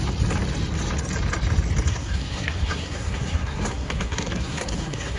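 Paper shopping bags rustling and crackling close to the microphone, over a steady low rumble.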